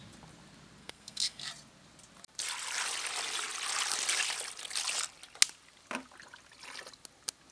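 Water poured from above onto chicken innards and egg yolks in a woven bamboo basket standing in a metal basin, splashing over them and draining through: one pour of about two and a half seconds, then a second, shorter pour near the end. A few light knocks before it, as the food is tipped from a wire strainer into the basket.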